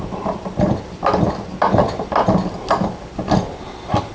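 Hand ratchet clicking in short bursts every half second or so, spinning the piston retaining nut off a hydraulic cylinder rod once the nut has been broken loose.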